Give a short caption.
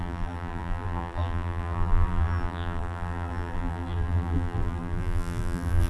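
A low rumble of wind on the microphone while walking outdoors.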